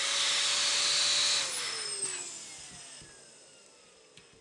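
Electric balloon pump blowing up a latex balloon: a loud rush of air with a steady motor whine, which about one and a half seconds in starts winding down, falling in pitch and fading as the motor stops.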